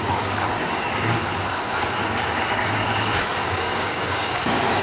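Heavy trial truck's engine running steadily, with a thin high whine slowly rising in pitch; the sound jumps abruptly louder near the end.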